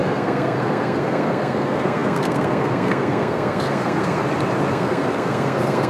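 Steady cabin noise of an Airbus A380 in flight: the even rush of airflow and engines, with a few faint small clicks in the middle.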